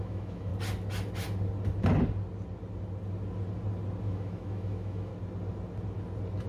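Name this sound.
plug handling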